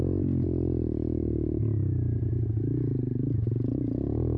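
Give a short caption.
YCF 125 pit bike's single-cylinder four-stroke engine running under way, its pitch rising and falling over and over as the throttle is opened and closed.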